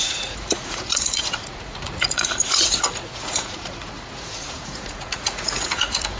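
Scattered light metallic clicks and clinks of hand tools being handled and rummaged through, a few small knocks at a time with short pauses between.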